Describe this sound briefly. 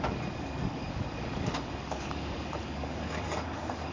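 Flybe Bombardier Dash 8 Q400 turboprop running on the runway: a steady low propeller drone under a high turbine whine held on one pitch, with a few short knocks.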